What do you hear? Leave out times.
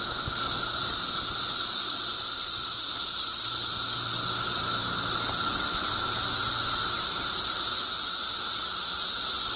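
Chorus of 17-year periodical cicadas.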